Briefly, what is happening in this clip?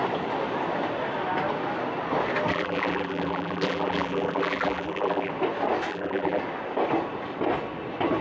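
Indian Railways express coach running on track, heard from the open coach doorway: a steady rolling rumble broken by many sharp, irregular clacks as the wheels cross rail joints and the points of a station yard.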